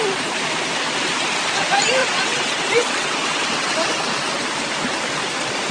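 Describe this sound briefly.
Shallow rocky creek running: a steady rush of water over stones.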